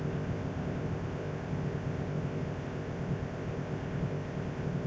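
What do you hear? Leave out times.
Steady low hum with a faint hiss, an unchanging background drone with no distinct sounds in it.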